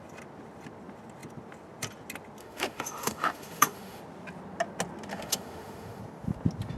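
Scattered light metallic clicks and clinks of a car mobile radio being handled: its antenna coax connector unscrewed and the radio body lifted out with its cables. A dull low thump comes near the end.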